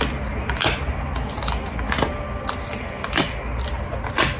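Tarot cards being shuffled and handled, with irregular sharp card snaps, the loudest a little under a second in and again near the end.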